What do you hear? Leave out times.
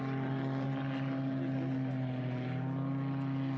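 Extra 330 aerobatic plane's six-cylinder Lycoming engine and propeller running steadily in flight.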